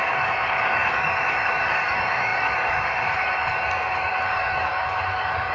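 HO scale model freight train with Burlington Northern diesel locomotives running slowly past: a steady mechanical hum and hiss, with a low rumble growing stronger about halfway through.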